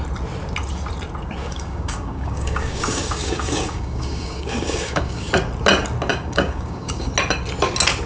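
Eating at the table: ramyeon noodles slurped, then chopsticks and spoons clicking and scraping against a metal pot and bowls in a quick string of sharp clinks through the second half.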